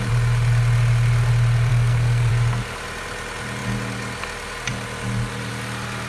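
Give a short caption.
Honda D14Z1 1.4-litre four-cylinder petrol engine starting.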